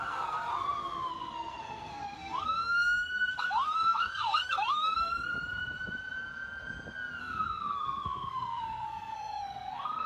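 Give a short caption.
Fire engine and ambulance sirens sounding together as they respond, loud and overlapping.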